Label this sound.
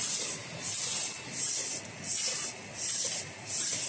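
printing machine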